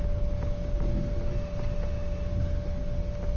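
A steady, unwavering single tone of middling pitch over a low rumble, with a few faint clicks.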